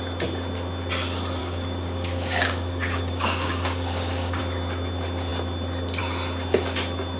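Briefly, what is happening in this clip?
A person eating by hand from ceramic bowls: scattered light clinks of the bowls and a spoon, with small mouth sounds, over a steady low hum.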